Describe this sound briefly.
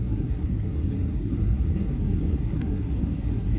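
Steady low rumble of a Boeing 737-800 heard inside the passenger cabin: its CFM56 turbofan engines and the airflow over the airframe, on approach with the flaps extended.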